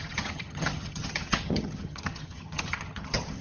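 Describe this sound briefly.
Plastic courier mailer bag crinkling and tearing as it is pulled open by hand.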